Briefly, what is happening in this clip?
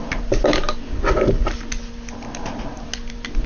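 Lock pick and tension wrench working the pins of a Master Lock Pro Series 6835 pin-tumbler padlock: many small metallic clicks and ticks.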